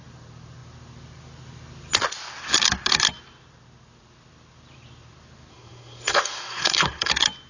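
Two shots from a Henry H001 lever-action .22 LR rifle, about four seconds apart. Each sharp report is followed by a short clatter as the lever is worked to chamber the next round.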